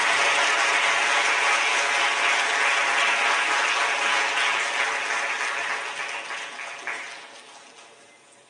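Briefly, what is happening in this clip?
Audience applauding.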